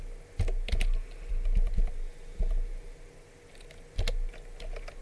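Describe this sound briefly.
Computer keyboard typing in short, irregular bursts of keystrokes, with a faint steady hum underneath.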